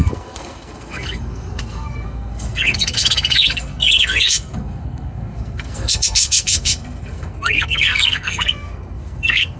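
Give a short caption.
A flock of budgerigars chattering and chirping in short bursts, with wingbeats as birds fly about. Several low rumbling swells come and go.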